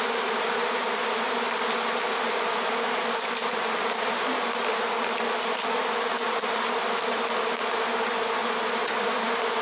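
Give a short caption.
A colony of honeybees, its comb lifted out and handled, buzzing steadily in a dense hum, with a few light clicks scattered through.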